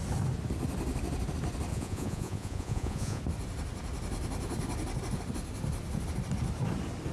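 Coloured pencil scratching across drawing paper as strokes are laid down.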